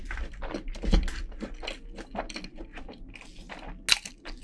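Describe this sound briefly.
Close-miked chewing of crispy fried chicken, with frequent short, sharp crunches.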